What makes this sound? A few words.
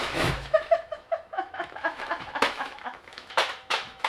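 plastic bags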